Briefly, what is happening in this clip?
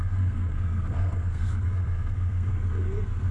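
Outboard motor idling steadily: a constant low hum that neither rises nor falls.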